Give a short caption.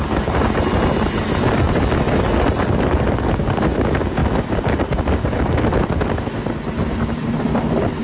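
Outboard motor of a motorboat running steadily at towing speed, under heavy wind buffeting on the microphone and the rush of the wake.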